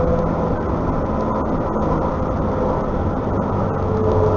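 CAF Urbos 3 tram running at speed, heard from on board: a steady rumble with a whine that fades out near the start and comes back a little lower near the end.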